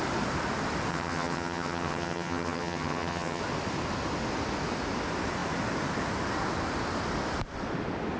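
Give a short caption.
Steady rushing of whitewater rapids on the Youghiogheny River.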